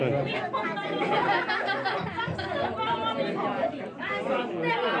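Chatter of many people talking over one another, with no single voice standing out.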